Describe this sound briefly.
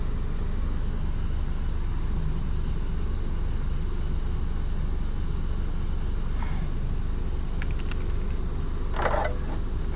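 Plastic RC car body shell being handled and fitted, giving a few short clatters and rustles.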